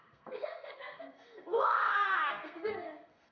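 Boys laughing and giggling, with a loud, drawn-out vocal outburst about one and a half seconds in and a sharp click near the end.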